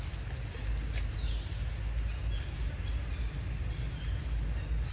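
Outdoor ambience: a steady low rumble with faint, scattered high-pitched chirps and ticks.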